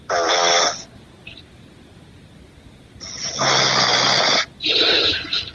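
A sleeping man snoring: a short snore about half a second in, then a longer one from about three seconds in, followed straight away by a shorter third just before the end.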